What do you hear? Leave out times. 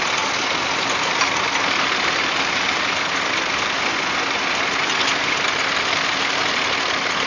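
Little grey Ferguson tractor's engine running steadily as it pulls a mounted three-furrow plough, with a couple of faint clicks.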